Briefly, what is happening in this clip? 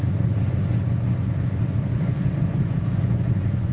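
Steady low rumble of a ship's engine running.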